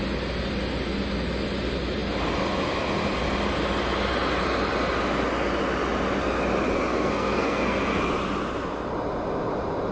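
Siemens Charger SCV-42 diesel locomotive standing at a platform with its engine running: a steady, fairly loud hum and fan noise. The higher part of the noise drops away about eight and a half seconds in.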